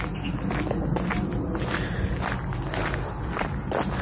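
Footsteps of a person walking on a paved lane, soft and irregular, with a sharper click just before the end.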